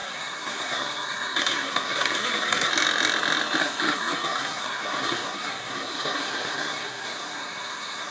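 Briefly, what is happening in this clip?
Electric hand mixer running steadily as it beats cake batter, its motor whine wavering slightly in pitch as the beaters work through the batter.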